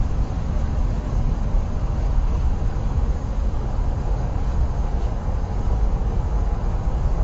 Berlin, Tempelhofer Feld - former shooting range, ambience
00:00 Berlin, Tempelhofer Feld